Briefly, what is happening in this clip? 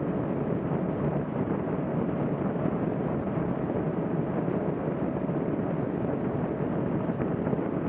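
Motorcycle ride at steady speed: a constant loud rush of wind and road noise on the motorcycle-mounted microphone, with the engine running underneath.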